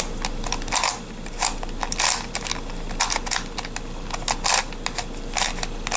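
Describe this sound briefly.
Plastic face-turning octahedron twisty puzzle being turned over and over, its layers clicking and clattering in quick, uneven runs.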